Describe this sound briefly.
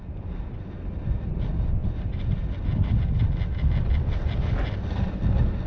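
A 1988 Doppelmayr detachable chairlift carries the chair uphill: a steady low rumble with wind buffeting the microphone. It swells and fades.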